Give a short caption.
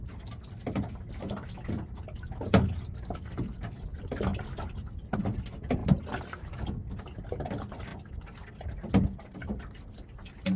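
Small waves lapping and slapping against the hull of a small open boat.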